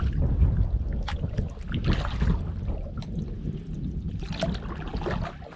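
Kayak paddle strokes splashing and dripping in calm river water, in two spells, about one and a half seconds in and again near the end, over a steady low rumble of wind on the microphone.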